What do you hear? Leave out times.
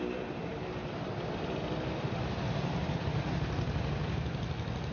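A procession of vintage motorcycles and mopeds riding past, many small engines running at once.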